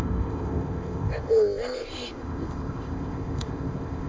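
Steady road and engine noise inside a moving car's cabin at motorway speed. About one and a half seconds in, a short held vocal note sounds for about half a second.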